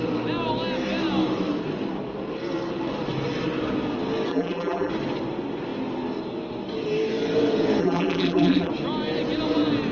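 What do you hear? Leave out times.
Super late model stock cars' V8 engines running on a paved oval, swelling and fading as the cars go past.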